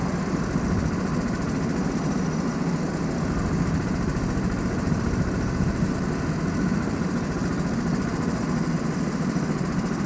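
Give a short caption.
Go-kart engines running steadily at low speed, heard from the driver's seat with other karts close ahead.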